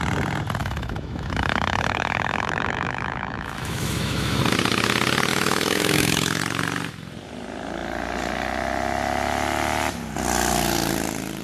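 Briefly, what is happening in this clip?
Yamaha XV1900 cruiser's 1.9-litre air-cooled V-twin engine running under way, revving and pulling through the gears. Its note swells and fades several times as it accelerates and passes by.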